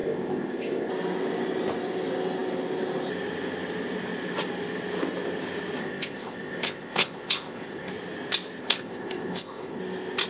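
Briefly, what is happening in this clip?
Metal wok spatula striking and scraping a steel wok during stir-frying.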